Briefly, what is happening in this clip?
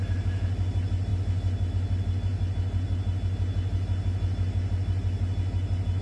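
An engine idling steadily close by, with a loud, even low throb.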